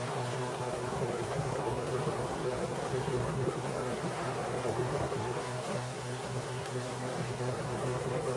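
Lazair ultralight's twin two-stroke engines and propellers droning steadily in level flight, with a heavy rush of wind over the microphone in the open seat.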